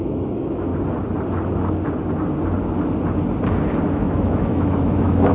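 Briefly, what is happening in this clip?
Piston aircraft engines droning steadily.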